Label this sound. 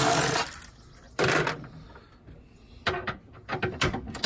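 electric ratchet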